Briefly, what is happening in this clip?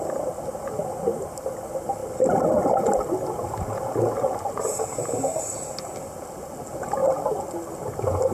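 Scuba diver breathing through a regulator underwater: a short high hiss of inhaling.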